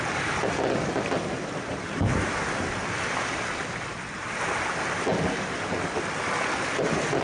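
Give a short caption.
Firework shells bursting: about a dozen deep booms at irregular intervals, some in quick pairs, over a steady rushing background.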